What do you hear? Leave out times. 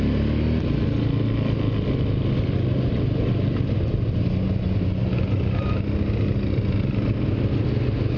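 ATV (quad bike) engine heard close up from the riding machine, running under way with its pitch rising and falling in steps as the throttle changes.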